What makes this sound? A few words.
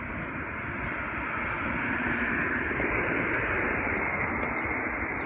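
background noise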